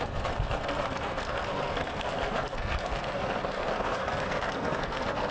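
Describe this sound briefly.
Heavy downpour with hail: a dense, steady hiss of rain full of small impacts as drops and hailstones strike the window ledge.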